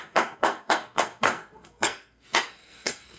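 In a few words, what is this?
clapping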